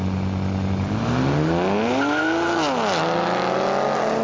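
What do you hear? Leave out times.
A Chevrolet Camaro and a BMW 1 Series coupe launching from a standing start in a street drag race.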